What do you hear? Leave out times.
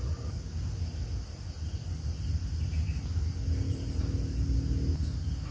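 Background noise without speech: a steady high-pitched drone over a low rumble.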